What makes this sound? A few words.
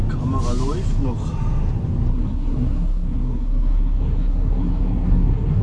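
truck engine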